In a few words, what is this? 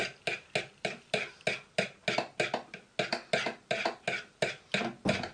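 fork whisking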